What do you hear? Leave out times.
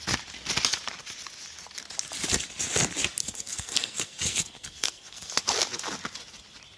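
White disposable rubber exam gloves being pulled on and stretched right at the microphone: rubbery crinkling and rubbing, broken by many sharp snaps.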